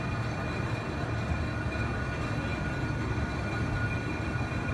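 Railroad turntable turning with a small steam switcher and its passenger car aboard: a steady low rumble with a faint high whine over it.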